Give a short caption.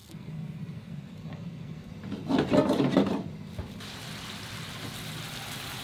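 Pork intestines (gopchang) sizzling as they cook. The sizzle changes abruptly a couple of times.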